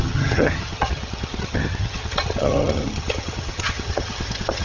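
Scrambled eggs sizzling in a black iron skillet as they are stirred, with a flat utensil scraping and clicking against the pan several times from about the middle on.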